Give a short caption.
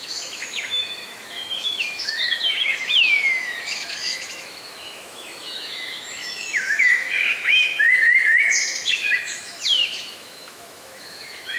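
Several songbirds chirping and singing over one another in quick, varied phrases.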